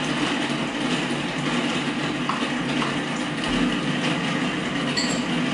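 Magimix food processor running steadily, its blade cutting cold butter pieces into flour and sugar to rub them into a sandy shortcrust mix.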